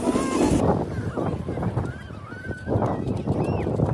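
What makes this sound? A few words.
children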